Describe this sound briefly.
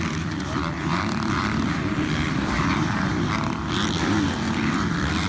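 A pack of motocross bikes racing, several engines buzzing together and revving up and down as the riders go over the jumps.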